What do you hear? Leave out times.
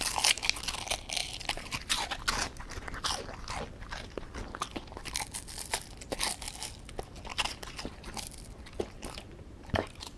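A Samoyed chewing a capelin, with many sharp, irregular crunches as it bites through the fish.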